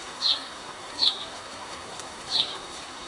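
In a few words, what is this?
bird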